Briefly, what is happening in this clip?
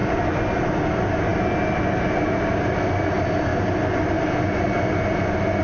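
Single-engine propeller airplane's engine and propeller droning steadily, heard inside the cockpit on the approach to landing, with a faint high whine that wavers slightly in pitch.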